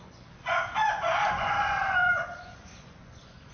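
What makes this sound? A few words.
rooster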